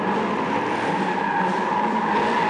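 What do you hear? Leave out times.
Cars doing donuts: tires squealing continuously over engines held at high revs.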